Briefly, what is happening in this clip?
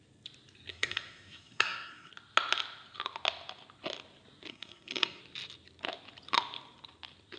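A person biting and chewing pieces of white slate close to the microphone.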